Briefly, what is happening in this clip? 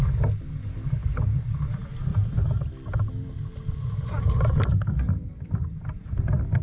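Muffled underwater sound through a camera's waterproof housing: a constant low rumble of moving water with scattered clicks and knocks as the swimmer moves.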